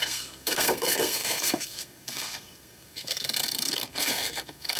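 Scissors cutting through scrapbook paper: a few faint separate snips with paper rustling between them.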